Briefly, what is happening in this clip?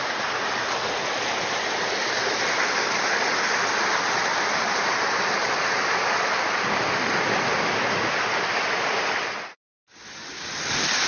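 Waterfall and its creek rushing over mossy rocks close by: a steady, loud roar of water.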